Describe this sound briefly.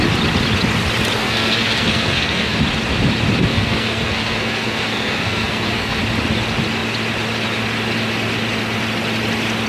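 A huge flock of shorebirds in flight low over the water: a steady rushing noise of massed wings and birds.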